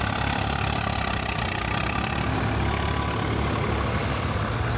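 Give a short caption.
Several diesel farm tractor engines running under load as they drag soil scrapers through loose sand.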